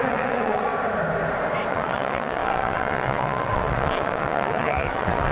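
Stadium crowd ambience at a football game: a steady murmur of many voices, with a few indistinct voices standing out here and there.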